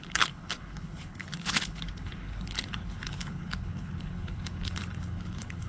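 Irregular crackles and clicks, with two louder snaps about half a second and one and a half seconds in, over a faint low steady hum.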